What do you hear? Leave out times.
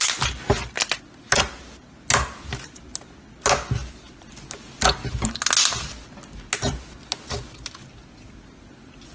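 Metallic silver slime being poked, stretched and squished by hand, giving sharp sticky clicks and crackling pops. These come in scattered single snaps.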